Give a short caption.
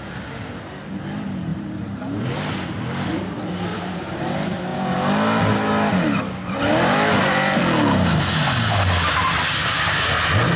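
Twin-turbo LS1 V8 in a Volkswagen Golf revving hard as the car drifts, its pitch rising and falling again and again, with tyres squealing.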